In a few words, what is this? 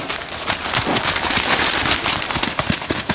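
horse hooves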